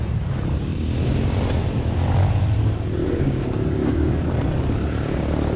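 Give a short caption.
Home-built electric YZ85 dirt bike, a 72 V 8000 W hub motor run as a mid drive, riding a dirt trail, heard from the rider's helmet: a steady low rumble of wind, tyres and drivetrain.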